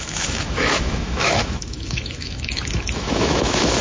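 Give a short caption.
Close-miked makeup sounds: quick runs of clicks and taps, with brushes and sponges scraping and crackling against powder and skin, and a powder compact being handled. The sounds change abruptly a couple of times.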